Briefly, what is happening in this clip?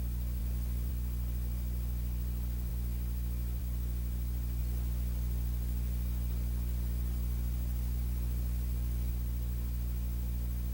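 Steady electrical hum with a constant hiss and no voice: a low buzz with evenly spaced overtones that never changes.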